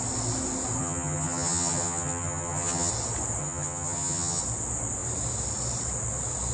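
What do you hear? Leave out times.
Steady high-pitched insect chorus, like crickets.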